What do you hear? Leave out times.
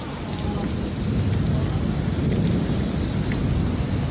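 Rainstorm noise.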